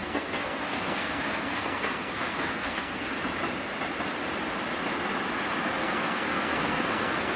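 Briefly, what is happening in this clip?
Freight train of tank wagons rolling past: a steady rumble of wheels on rail with clacking over the rail joints.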